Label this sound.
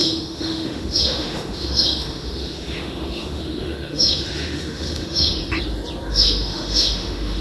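bird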